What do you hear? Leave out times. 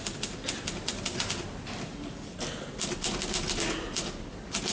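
Typewriter keys striking in four quick runs of keystrokes, with short pauses between the runs.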